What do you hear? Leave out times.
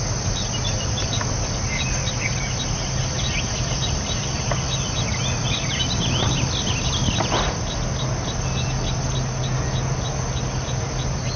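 Crickets chirping steadily in faint night-time ambience, over a low steady hum.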